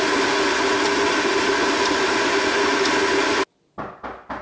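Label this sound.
electric kettle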